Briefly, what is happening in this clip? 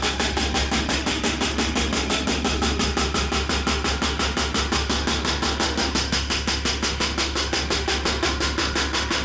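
Hydraulic breaker hammer on a Cat mini excavator pounding a concrete floor in a fast, steady run of blows, over the low drone of the excavator's diesel engine.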